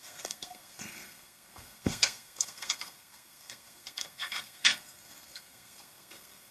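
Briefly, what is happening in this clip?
Cables and plastic connectors being handled and pushed into place inside the sheet-metal chassis of an HP ProLiant MicroServer: scattered clicks, taps and rattles throughout.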